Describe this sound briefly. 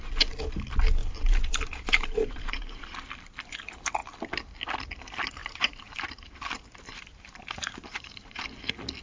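Close-miked chewing and mouth sounds of someone eating spicy braised chicken and rice, with small clicks from the spoon.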